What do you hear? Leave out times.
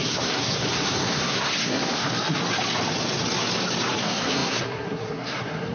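Food-prep handling noise: thin plastic wrap crinkling as individually wrapped cheese slices are peeled and laid on sandwiches, over a steady hiss of shop background noise.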